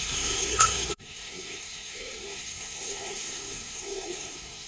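Curry sizzling in a metal pan over a clay stove as it is stirred with a ladle, with a single metal clink about half a second in. The sizzle cuts off abruptly after about a second and a half, leaving only faint, repeated animal-like calls.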